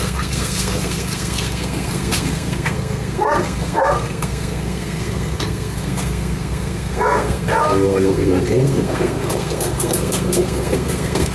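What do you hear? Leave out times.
Pig's blood being poured into a wok of simmering pork and stirred with a metal ladle.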